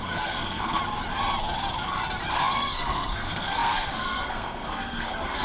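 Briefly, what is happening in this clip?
A huge roosting flock of common cranes calling all at once: a dense, continuous chorus of overlapping trumpeting calls.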